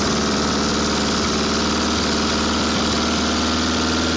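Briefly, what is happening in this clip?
Rebuilt air-cooled VW Beetle flat-four engine (a 1300 AB block fitted with 1600 cylinders and pistons and a sharp cam) running out of the car.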